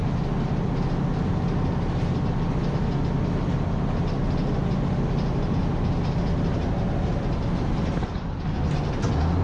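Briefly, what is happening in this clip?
A 1971 Crown Super Coach tandem-axle school bus running at road speed, its engine and road noise heard from inside the passenger cabin.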